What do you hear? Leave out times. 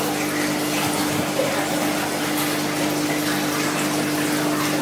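Aquarium filtration running: a steady rush of moving water with a constant low electric hum from the pump.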